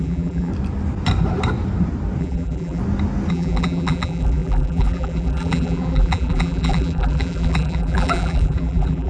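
Silicone spatula scraping batter through a fine stainless-steel mesh sieve over a glass bowl: soft scratchy scraping with scattered light clicks, over a faint steady hum.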